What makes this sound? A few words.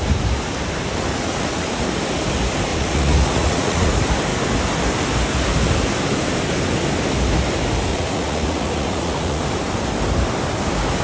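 ocean surf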